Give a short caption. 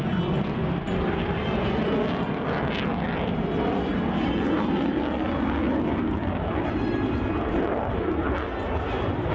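Twin GE F414 turbofan engines of Boeing F/A-18F Super Hornets flying a display, a loud continuous jet roar.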